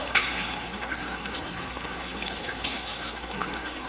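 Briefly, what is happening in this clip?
Fish sauce simmering in a pot on the stove, a steady liquid hiss.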